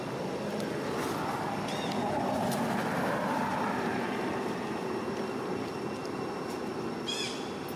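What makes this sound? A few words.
ambience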